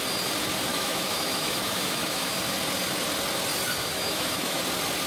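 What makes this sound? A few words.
machine motor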